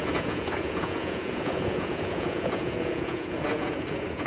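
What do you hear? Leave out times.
1935 Ford cabriolet driving, heard from inside the open car: a steady low rumble of engine, tyres and wind, with a few faint light clicks and rattles.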